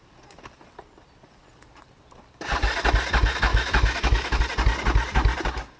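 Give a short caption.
Enduro motorcycle engine being cranked in two bursts that do not catch.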